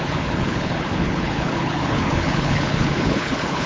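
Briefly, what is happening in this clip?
Bombardier CRJ900 regional jet landing.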